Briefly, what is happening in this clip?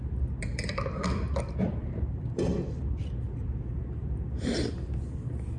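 Someone eating toast.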